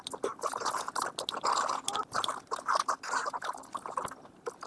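Close-up eating sounds: a wooden spoon scooping fried rice from a ceramic bowl and chewing, heard as a stream of soft, irregular wet clicks.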